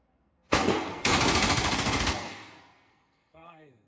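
Thompson submachine gun (tommy gun, .45 ACP) firing full-auto in two bursts, a short one and then a longer one of rapid shots. Each burst echoes around the indoor range booth and fades away over about a second.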